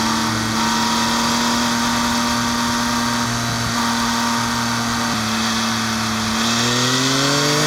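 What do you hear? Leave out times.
Yamaha XSR900's inline three-cylinder engine running at steady revs.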